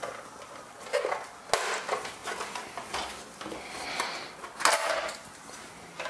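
Plastic case of a Baratza Preciso conical burr coffee grinder being worked off by hand: irregular clicks, knocks and scrapes of plastic parts, with a few sharp knocks among them.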